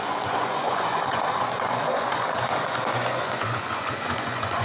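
Heljan OO gauge Class 17 model diesel locomotive running along a model railway track: a faint, steady motor hum with irregular sharp clicks from the wheels running over the track.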